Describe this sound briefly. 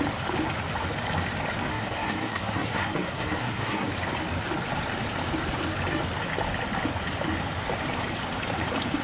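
Steady outdoor rush of running water.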